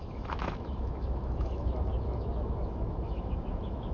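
Steady low rumble of wind buffeting the microphone outdoors, with one brief higher sound about half a second in.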